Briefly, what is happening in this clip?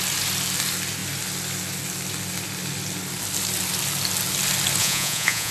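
Marinated river fish pieces frying in hot oil in a pan, a dense sizzle.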